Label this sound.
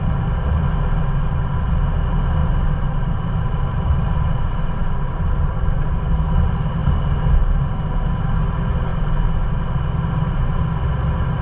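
car engine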